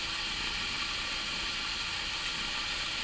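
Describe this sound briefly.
Steady hiss of recording noise.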